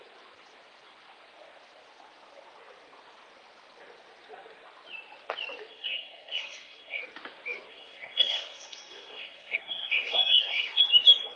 Soundscapes > Nature
Birds chattering to each other at the beck in Keighley, West Yorkshire
Morning, Field-recording, Bird, Birdsong, Nature, Birds, Peaceful